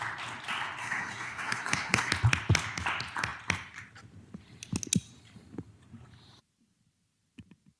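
Applause from a small audience, the separate claps of a few people audible, thinning out and fading over several seconds before cutting off suddenly; a couple of faint clicks follow near the end.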